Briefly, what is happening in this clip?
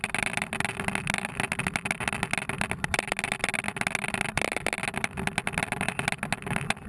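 Steady rushing wind noise buffeting the microphone of a handlebar-mounted action camera as a mountain bike rolls along at speed.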